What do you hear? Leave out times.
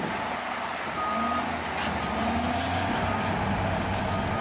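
Heavy 12-wheel dump trucks' diesel engines running steadily while their tipper beds are raised to dump soil, with a bulldozer working nearby.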